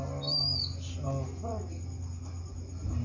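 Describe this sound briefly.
Baby pigeon begging while being hand-fed.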